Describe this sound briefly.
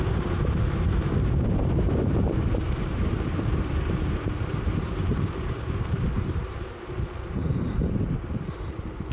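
Wind buffeting the microphone on a fast-moving e-bike, with tyre and road rumble.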